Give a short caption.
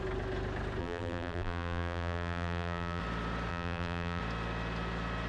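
Shifeng SF-244C mini tractor's diesel engine running steadily while pulling a row cultivator through the soil.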